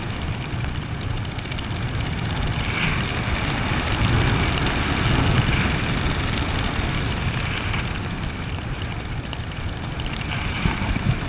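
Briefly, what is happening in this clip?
Steady wind rushing over the microphone during a descent under an open ram-air parachute canopy.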